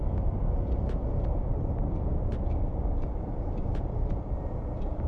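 Motorcycle riding along at steady speed: a continuous rumble of engine, wind and tyre noise, deepest in the low end, with a few faint ticks scattered through it.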